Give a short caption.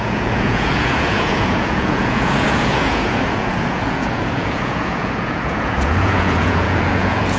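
Steady city road traffic: cars, taxis and vans passing close by, the noise swelling each time a vehicle goes past.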